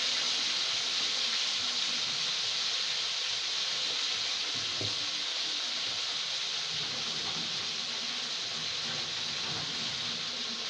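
Steady hiss of a pot of soup boiling on the stove, slowly fading, with a few faint knocks about four and a half, seven and a half and nine and a half seconds in.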